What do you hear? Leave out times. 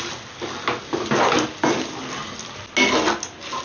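Metal spatula scraping and knocking against a metal kadai while stirring a thick, sticky mix of fried bread and jaggery, in irregular clusters of strokes with short pauses between.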